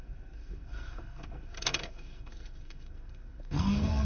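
Low, steady rumble of a car cabin on the move, with a few short clicks. Just before the end a louder sound with a steady pitch cuts in.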